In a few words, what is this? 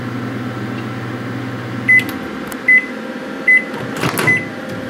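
microwave oven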